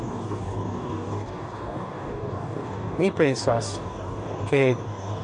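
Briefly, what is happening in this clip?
A few short spoken syllables from a voice, separated by pauses, over a steady low background rumble with a faint hum.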